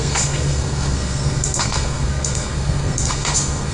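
Several light clicks of a computer mouse at irregular intervals, over a steady low hum.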